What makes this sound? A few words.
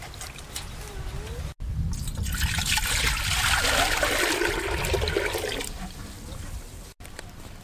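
pouring water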